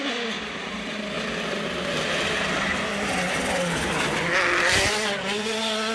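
Ford Fiesta RS WRC rally car's turbocharged four-cylinder engine revving hard, its pitch rising and falling through gear changes, with a short rush of hiss about four and a half seconds in.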